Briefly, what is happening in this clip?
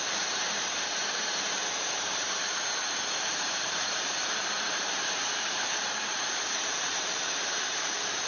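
Electric drill with a sanding drum attachment running steadily against ABS plastic, sanding the weld seam on a motorcycle side panel flush.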